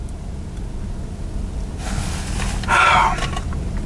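A man's short sigh or exhale about three seconds in, over a steady low rumble in a car's cabin.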